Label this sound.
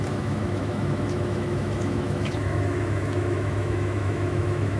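frying food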